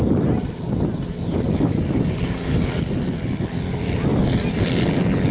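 Garden pulling tractor's engine running hard under full load as it drags the weight sled, loud and steady with a brief dip about half a second in; the front wheels lift off the ground during the pull.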